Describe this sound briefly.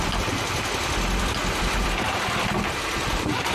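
Land Rover Series 3 engine running on a static test through a freshly fitted reconditioned gearbox and transfer box, propshafts off, while the gears are worked in and out. The engine note shifts several times as gears are engaged. Selection is very tight, as the new synchronisers and heavy detent springs have not yet freed up.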